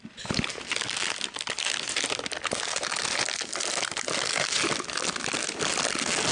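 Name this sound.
snack wrapper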